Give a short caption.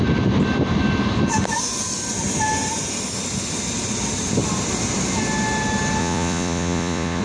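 Metra bilevel commuter train idling at a station platform with a steady low hum.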